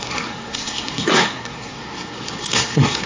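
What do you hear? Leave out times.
Packing tape and plastic wrapping on a parcel being cut with a pocket-knife blade and torn open by hand: steady crinkling.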